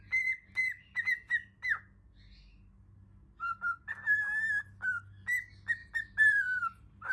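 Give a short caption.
A cockatiel sings a run of short, clear whistled notes that rise and fall in pitch, in phrases broken by a few brief pauses.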